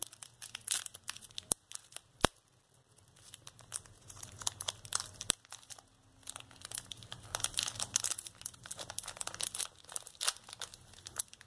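Crinkly wrapper of a small squishy package crackling and tearing as it is picked open by hand, with a few sharp clicks in the first half.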